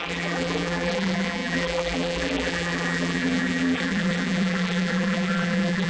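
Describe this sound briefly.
2011 Hyundai Genesis Coupe's 2.0-litre turbocharged four-cylinder engine starting on freshly changed oil and idling.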